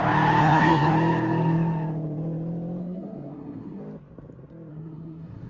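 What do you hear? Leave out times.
Hillclimb car engine revving hard through the gears with tyres squealing as the car goes past.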